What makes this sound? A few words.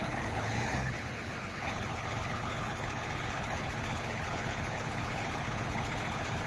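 diesel engine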